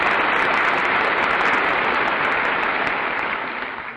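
Large audience in the House chamber applauding: dense, steady clapping that fades out near the end.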